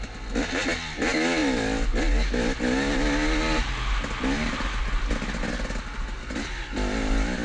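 KTM dirt bike engine revving up and down repeatedly as the throttle is worked through a wooded trail, pitch rising and falling over a steady low rumble.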